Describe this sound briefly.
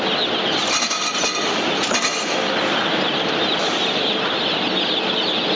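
A mass of newly hatched broiler chicks peeping continuously, a dense chorus of high cheeps.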